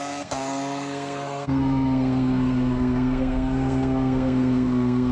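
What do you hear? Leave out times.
Ford Falcon wagon's engine held at high, steady revs while the car skids, spinning its rear tyres.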